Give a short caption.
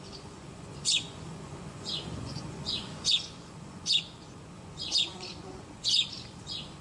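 A bird chirping repeatedly.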